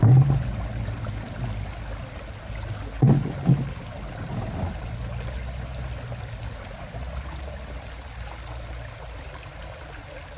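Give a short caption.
Shallow stream running over rocks, a steady rush of water.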